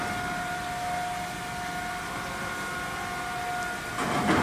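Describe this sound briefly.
Steady high whine from a medium-frequency induction melting furnace under power.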